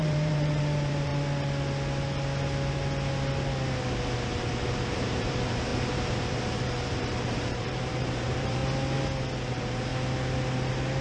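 Onboard sound of a radio-controlled model aircraft in flight: its motor runs at a steady note that sags a little about three and a half seconds in and climbs again near the end, over a constant rush of wind past the airframe.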